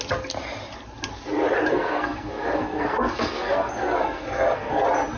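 Plastic spoon stirring melting shredded cheese into a thick cream sauce in a frying pan. A few light clicks of the spoon against the pan come first, then a steadier scraping and sloshing about one and a half seconds in.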